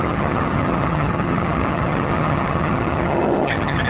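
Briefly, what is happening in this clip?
Ford F-Series mechanics truck's engine running steadily to power the hydraulics of its National N80 crane while the boom is worked, with a steady high whine over the engine's sound.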